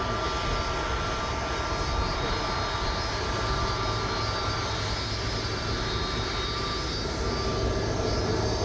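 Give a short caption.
Delta Airbus A330 jet engines running steadily as the airliner taxis past: a continuous whine with several steady high tones over a low rumble.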